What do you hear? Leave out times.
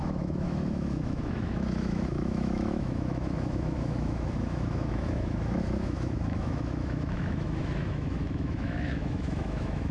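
Trail motorcycle engine running while riding, its engine speed rising and falling as the throttle is worked.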